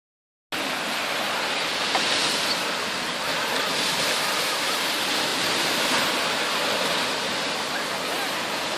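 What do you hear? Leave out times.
Ocean surf breaking and washing onto a beach.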